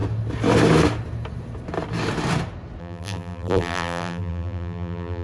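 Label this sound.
plastic tub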